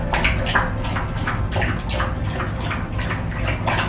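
A dog lapping and slurping at its food in a bowl, about three wet laps a second in an even rhythm.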